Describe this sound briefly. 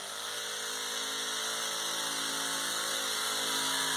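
Ford big-block stroker V8 in a mega truck at full throttle, pulling a weighted sled.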